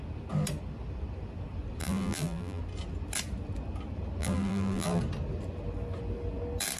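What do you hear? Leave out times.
Stick (SMAW) welding arc from a small inverter welder.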